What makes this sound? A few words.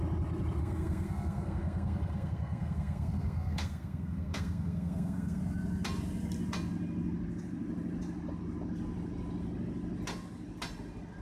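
train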